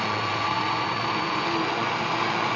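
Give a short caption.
Motor and propeller of a radio-controlled model airplane, heard from the onboard camera, running steadily in flight. The pitch drifts slightly up and down as the throttle and airspeed change.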